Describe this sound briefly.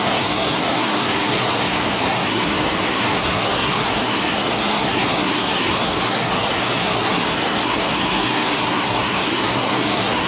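Spokane River's falls and rapids near flood stage: a loud, steady rush of whitewater that never lets up.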